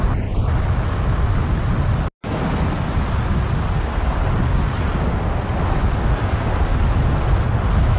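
Wind buffeting the microphone, with surf breaking behind it: a steady, loud rush heaviest in the low end. It cuts out completely for a moment about two seconds in.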